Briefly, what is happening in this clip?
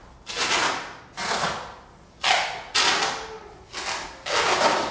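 Improvised live percussion sound.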